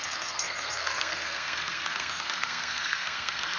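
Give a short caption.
Model passenger train running along layout track: a steady rolling hiss of small metal wheels on rail.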